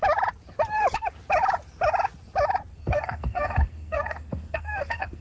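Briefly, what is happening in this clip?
Domestic fowl calling.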